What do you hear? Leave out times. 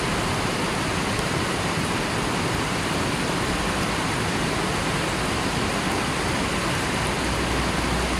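Rocky mountain river rushing over and around boulders: a steady, unbroken rush of flowing water.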